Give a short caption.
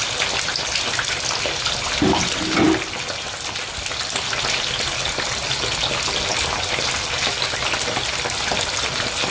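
Chicken burger patties shallow-frying in hot oil.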